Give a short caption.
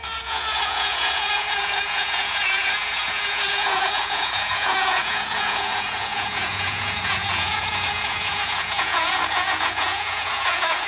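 Dremel rotary tool grinding rust off the brake caliper where the pad seats.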